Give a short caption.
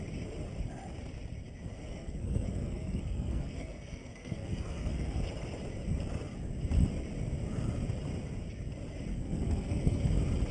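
Wind buffeting a GoPro's microphone and knobby tyres rumbling over packed dirt as a mountain bike descends a flow trail.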